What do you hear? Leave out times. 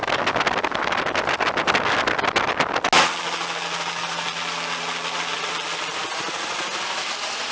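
A light two-bladed helicopter flying low overhead, with fast rotor chop.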